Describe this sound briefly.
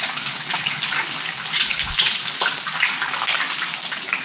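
Water trickling and dripping: a steady splashing with many small drips.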